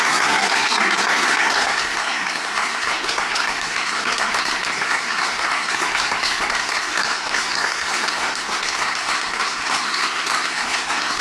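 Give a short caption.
Audience applauding, a dense patter of many hands clapping.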